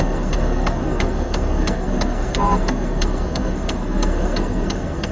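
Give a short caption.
Fire truck arriving: a brief air-horn blast.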